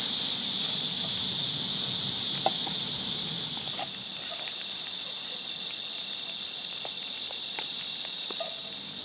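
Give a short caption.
A high chorus of insects chirring without a break, its loudness shifting up and down several times.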